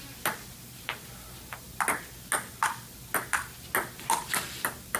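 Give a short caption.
Table tennis rally.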